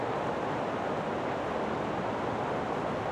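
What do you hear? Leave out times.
Steady rush of fast-flowing stream water, running high with mountain runoff.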